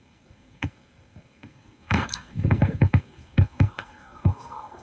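Computer mouse clicking: a scattering of sharp clicks and light taps, one a little under a second in and about a dozen more between two and four and a half seconds in.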